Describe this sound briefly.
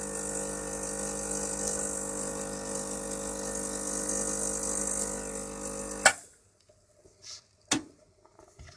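Rancilio Silvia espresso machine's vibratory pump buzzing steadily under load as it pushes water through the coffee puck to pull an espresso shot.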